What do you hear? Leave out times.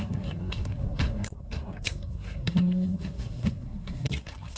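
Crinkly plastic snack packet being torn open with the teeth and worked with the hands, with crunchy chewing of the snack, a dense irregular crackle throughout.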